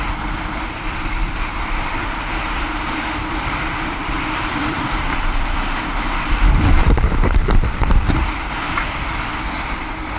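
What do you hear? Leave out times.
Wind buffeting the microphone of a rider-mounted camera while kite foiling across choppy water, over a steady rush of air and water.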